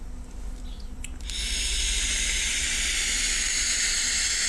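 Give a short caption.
Two long draws on an eLeaf iStick 30W e-cigarette with a Melo tank, its airflow wide open: a steady airy hiss as air is pulled through the tank over the coil.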